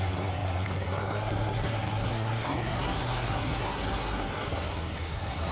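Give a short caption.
Motorbike engine running steadily while riding over a rough dirt road, with road and wind noise.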